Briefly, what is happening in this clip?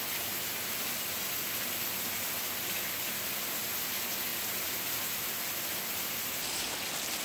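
Heavy rain pouring down, a dense, steady hiss.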